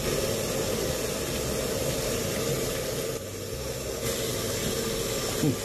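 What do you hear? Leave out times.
Water pouring in a steady rush into a kitchen sink, over the freshly blanched komatsuna.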